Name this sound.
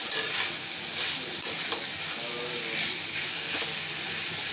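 frying food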